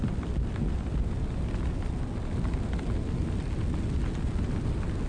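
Fire burning with a steady low rumble and scattered small crackles.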